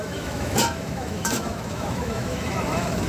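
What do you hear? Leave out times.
Busy street-kitchen ambience.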